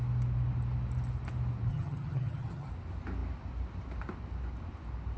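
Scattered clicks and rustles of firefighter turnout gear, SCBA face mask and helmet being handled with gloved hands. These sit over a steady low hum that fades out a little under three seconds in.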